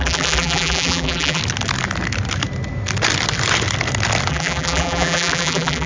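Close rustling and crackling from handling, dense and even throughout, over a low steady hum.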